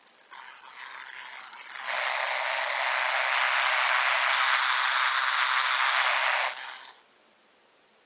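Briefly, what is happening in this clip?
Tiny DC drive motor and gears of a 1/87-scale micro RC car whirring with its wheels spinning freely off the ground.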